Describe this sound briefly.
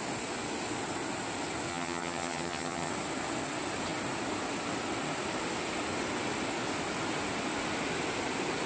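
Sarapiquí River rapids rushing below, a steady wash of water noise, with a steady high-pitched hiss above it.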